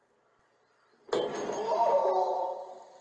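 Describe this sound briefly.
A brass door knocker struck against a wooden door.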